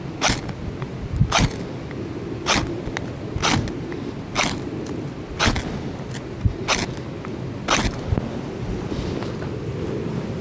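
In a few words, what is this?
ferro rod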